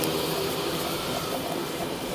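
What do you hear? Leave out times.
Motor scooters and other traffic passing one after another on a wet road, each engine swelling and falling in pitch as it goes by.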